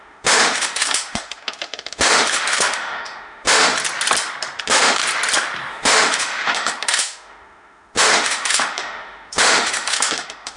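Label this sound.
rifle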